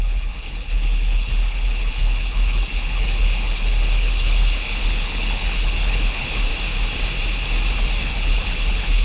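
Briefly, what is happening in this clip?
Steady wind and road noise of a Mercedes-Benz ML350 BlueTec SUV driving, picked up by a camera mounted outside on the bonnet. A heavy low rumble of wind buffeting the microphone sits under a constant hiss.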